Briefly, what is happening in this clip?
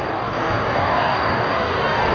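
Business jet's rear-mounted turbofan engines running as it passes along the runway.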